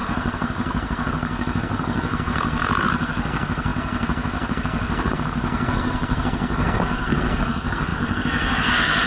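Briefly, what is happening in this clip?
Nearby quad engine idling steadily while dirt bikes and quads ride a sand track, their engines revving up and down.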